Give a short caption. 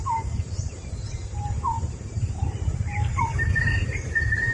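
Outdoor ambience.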